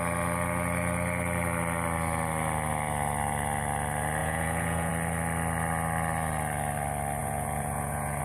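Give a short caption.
Paramotor trike's engine and propeller droning steadily overhead, its pitch sagging and rising slowly several times as it flies.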